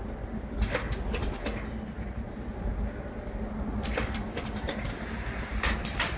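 Automatic tie-on face mask machine running, its mechanism making irregular clusters of sharp clicks and clacks over a steady low hum.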